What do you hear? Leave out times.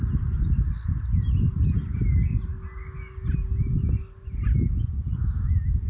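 Wind buffeting the microphone.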